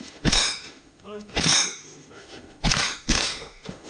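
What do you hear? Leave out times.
Rifle shots at steel plate targets.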